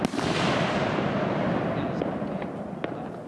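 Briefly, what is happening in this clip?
Aerial fireworks bursting.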